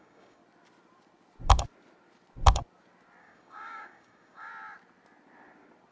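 Two sharp knocks about a second apart, then a crow cawing twice.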